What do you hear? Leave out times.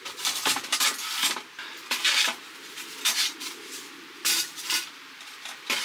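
Thin titanium panels of a Pomoly T-Brick 2.0 folding wood stove clinking, rattling and scraping against each other as the flat-packed stove is handled and unfolded into its box shape.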